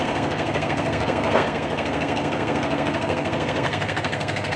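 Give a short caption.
Construction machinery running with a steady, rapid mechanical hammering, like a jackhammer, with engine hum underneath.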